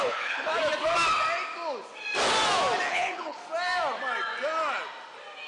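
A wrestler's body slamming onto the ring's canvas mat, one heavy slam about two and a half seconds in, amid a small crowd's shouts and yells.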